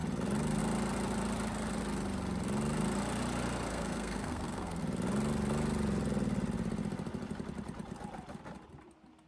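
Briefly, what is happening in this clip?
Predator 3500 inverter generator's single-cylinder OHV engine running.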